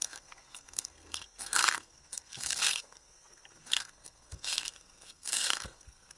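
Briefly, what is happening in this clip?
Underwater noise picked up by a submerged camera.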